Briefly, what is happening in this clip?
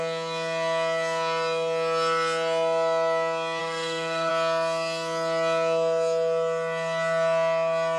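ACA Allertor 125 outdoor warning siren, wired to run in reverse, sounding a steady alert chord from its 9/12-port rotor. Its loudness swells and fades as the horn rotates.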